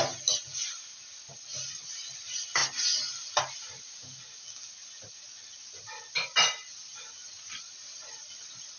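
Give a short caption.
Chicken feet sizzling steadily in a wok.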